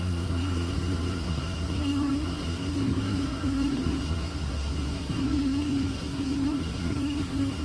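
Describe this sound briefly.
Boeing 777-200 heard from inside the cabin while taxiing after landing: a steady jet-engine drone with a gently pulsing hum and a low rumble.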